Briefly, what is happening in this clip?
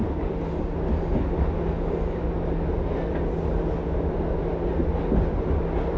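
Interior of an R62A New York City subway car running along the track: a steady loud rumble of wheels on rail with faint scattered clicks.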